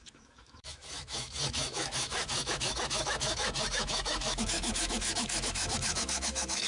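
Hand saw cutting through wood with quick, even strokes, several a second. The sawing starts about a second in, grows louder and stops abruptly near the end.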